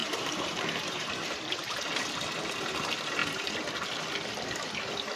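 Tap water pouring steadily into a steel bowl of rice, splashing into the cloudy rinse water as the rice is washed and then left to soak.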